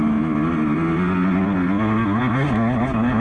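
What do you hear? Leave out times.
KTM motocross bike's engine revving hard and easing off over and over, its pitch rising with each burst of throttle and dropping back between, as it is ridden through a lap of a dirt track.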